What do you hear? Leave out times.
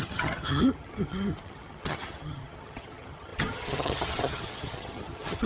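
A sheep's short strained grunts and huffs, gliding up and down in pitch, while it struggles with a rope knotted round a tree branch, with three dull knocks along the way.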